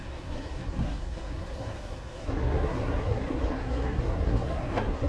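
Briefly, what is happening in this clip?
Wind buffeting the microphone of a camera mounted on a moving mountain bike, with a heavy low rumble from riding over the rough dirt and grass track.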